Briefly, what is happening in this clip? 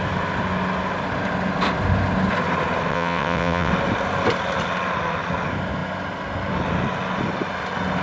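Kubota M6040SU tractor's diesel engine running steadily as the tractor works through deep, sticky mud, with a few sharp knocks scattered through it.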